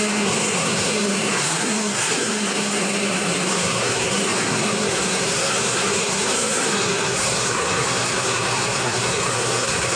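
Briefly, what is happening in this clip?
Freshly rebuilt diesel engine running on a stand with no load, its throttle worked by hand.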